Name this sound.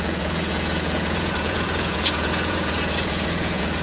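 UTV engine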